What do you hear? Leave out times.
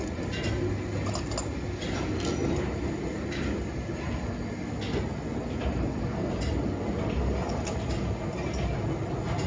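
Workshop noise in a machine-building factory: a constant low background with frequent metal clinks and knocks scattered throughout.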